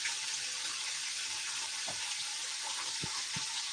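Potato-and-semolina cutlets deep-frying in hot oil: a steady sizzle with small crackles. A few soft low thumps come near the end.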